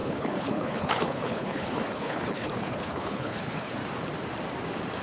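Steady city street ambience: an even wash of background traffic and crowd noise, with a few brief clicks, the clearest about half a second in.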